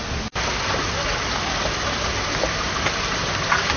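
Steady hissing outdoor background noise, broken by a brief silent dropout about half a second in.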